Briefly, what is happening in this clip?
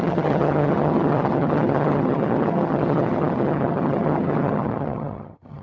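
Motorboat engine running steadily while the boat travels, with wind buffeting the microphone.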